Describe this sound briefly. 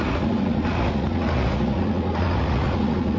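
Vintage compact tractor's engine running steadily under way, its pitch rising and falling slightly now and then.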